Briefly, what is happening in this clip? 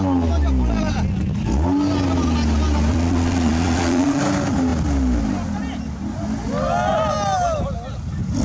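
Modified Maruti Suzuki Gypsy's engine revving hard and dropping back again and again.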